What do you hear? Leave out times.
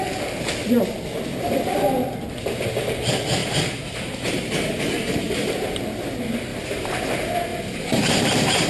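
Indistinct, muffled voices.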